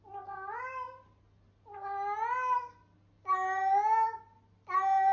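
Domestic cat meowing four times in a row, each drawn-out call about a second long and bending slightly up in pitch, spaced about a second and a half apart.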